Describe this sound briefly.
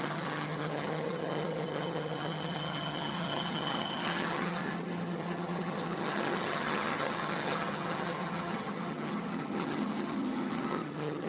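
ScotRail Class 170 Turbostar diesel multiple unit pulling away from the platform.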